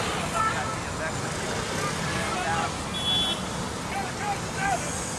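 City street ambience: road traffic running steadily, with voices of passers-by mixed in and a brief high tone about three seconds in.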